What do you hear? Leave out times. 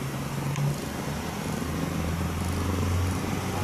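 Domestic cat purring softly.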